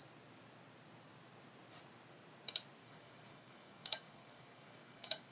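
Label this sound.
computer mouse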